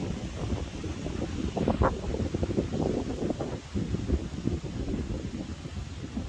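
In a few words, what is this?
wind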